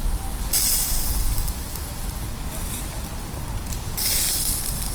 Utena, Lithuania, shashlyk baking
evening in the yard...shashlyk baking..dog
18 July 2012, 20:10